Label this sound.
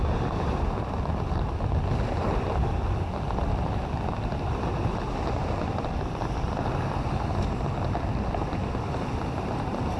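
wind and waves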